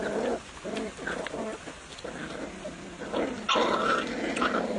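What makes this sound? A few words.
puppy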